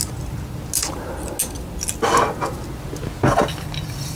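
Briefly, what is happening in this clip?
A float-fishing rig being wound onto a plastic rig winder by hand.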